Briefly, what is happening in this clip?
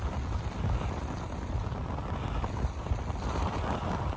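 Wind buffeting the microphone of a skier in motion, a steady low rumble, with skis hissing over groomed snow underneath it.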